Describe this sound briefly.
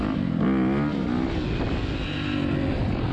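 Dirt bike engine revving up and down over and over while riding, with wind rushing on the microphone.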